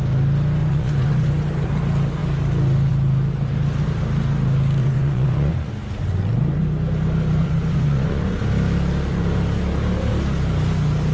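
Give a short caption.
ATV engine running hard, its pitch rising and falling again and again as the throttle is worked.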